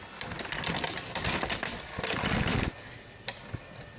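Camera and tripod being handled and turned around: a quick run of clicks, rattles and knocks lasting about two and a half seconds, with the heaviest bump at the end of the run, then one more click.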